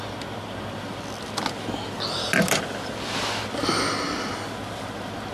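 Wire strippers working a thermostat jumper wire: a few faint handling clicks and one sharp snap about two seconds in, over a steady low hum.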